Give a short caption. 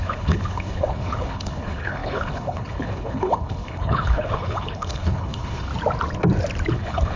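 Tucktec folding kayak being paddled.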